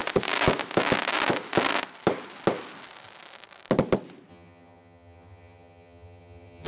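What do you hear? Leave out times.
World Class 'Dropping' consumer fireworks cake firing.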